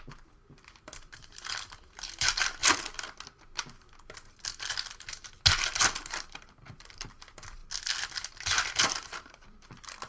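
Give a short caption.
Foil wrappers of Panini Donruss Optic trading-card packs torn open and crinkled one after another, in repeated bursts of tearing with short pauses between.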